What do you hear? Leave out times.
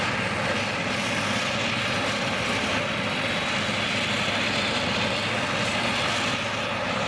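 A new Claas Jaguar self-propelled forage harvester chopping whole-crop triticale with a Direct Disc 610 header. Its engine and chopping drum run at full load as one loud, steady drone with a whine, while the chopped crop is blown out of the spout into a trailer.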